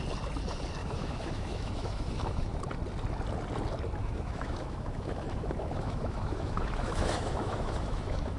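Steady low rumble of wind buffeting the microphone, with a brief rustle about seven seconds in.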